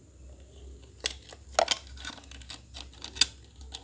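Several sharp clicks and taps from an aluminium drink can with a plastic bottle neck fitted to it being handled and turned over. A steady low hum runs underneath.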